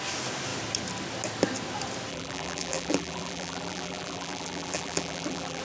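Small tactile push buttons on a circuit board clicking as a finger presses and releases them: three sharp double clicks about one and a half to two seconds apart, with a few fainter ticks.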